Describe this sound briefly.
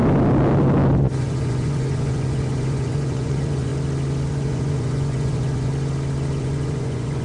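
Aircraft engine running steadily, heard from on board: a constant low drone with a noisy rush over it. The tone and loudness jump suddenly several times, where one stretch of recording gives way to another.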